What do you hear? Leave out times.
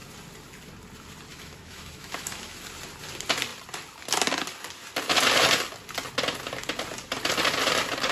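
Small gravel ballast poured slowly from a plastic bag through a paper funnel into a pond bottom drain's weight chamber.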